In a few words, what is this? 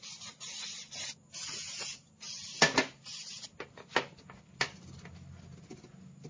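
water spray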